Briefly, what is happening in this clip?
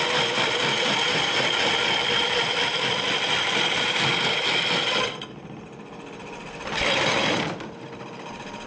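Electric-motor-driven 1/12-scale model sawmill running: a steady whine from the motor, belts and saw shaft.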